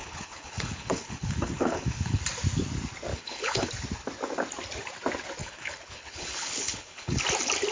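Wind buffeting the microphone, with water lapping against a kayak's hull and a few short, sharp splashes.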